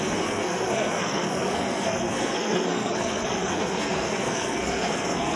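Popcorn kernels popping densely inside the lidded stainless kettle of a stirring popcorn machine, over a steady rushing noise from the running machine. The corn is at full popping, nearly done.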